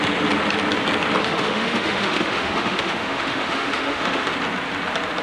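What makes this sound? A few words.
train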